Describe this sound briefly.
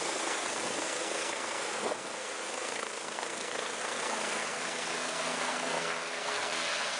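Air-ambulance helicopter's turbine engine and rotor running loud and steady as it lifts off.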